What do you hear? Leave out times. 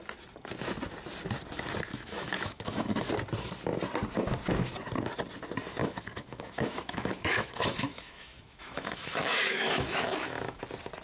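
Clear plastic bag crinkling and rustling around a boxed hard drive as it is handled and unpacked, with cardboard packaging scraping and light knocks.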